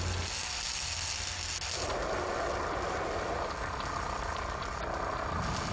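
Sparks and flame hissing and crackling, growing fuller about one and a half seconds in.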